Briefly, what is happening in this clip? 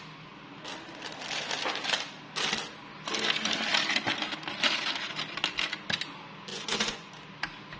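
Philippine one-peso coins clinking and jingling against each other and the wooden coin box as a hand scoops them out, in several bursts with short pauses between.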